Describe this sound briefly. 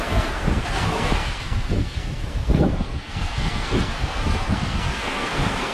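Wind buffeting the microphone in irregular gusts over the wash of small waves breaking on a sandy shore.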